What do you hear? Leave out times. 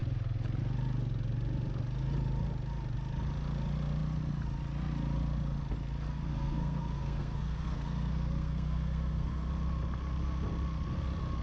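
Motorcycle engine running while under way.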